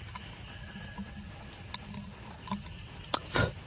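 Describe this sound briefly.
Steady high insect chirring in tropical forest.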